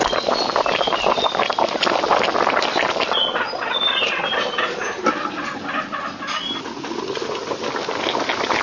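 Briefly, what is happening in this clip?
Pork trotter broth boiling in an open wok, a steady bubbling crackle.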